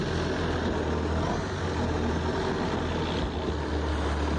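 Thai longtail boat's engine running steadily at speed, a deep constant hum, with water splashing at the bow.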